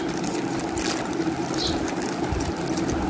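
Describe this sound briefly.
Scissors cutting through a thin clear plastic polybag, with faint snips and plastic crinkling over a steady low background hum.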